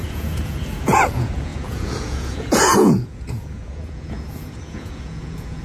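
A person coughing and clearing their throat close by: one short sharp cough about a second in, then a longer, louder one near three seconds, over a steady low street hum.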